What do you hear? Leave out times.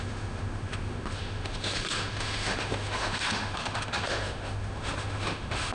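Cardboard chain boxes being handled and moved on a workbench top.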